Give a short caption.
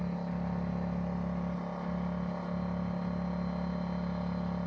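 Tractor engine running hard to drive a trailer-mounted wood chipper, a steady loud drone.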